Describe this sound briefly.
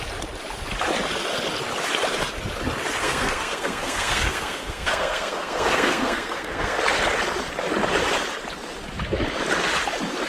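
Boots splashing and sloshing through a shallow, rocky river as people wade along it, the splashes swelling with each step over the rush of the current, with some wind on the microphone.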